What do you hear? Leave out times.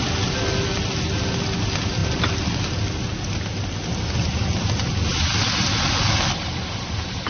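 Julienned carrots sizzling in hot oil in a wok as they are stirred with a spatula.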